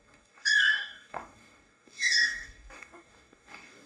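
A small fluffy puppy gives two short, high-pitched whines about a second and a half apart, each dropping in pitch at the end.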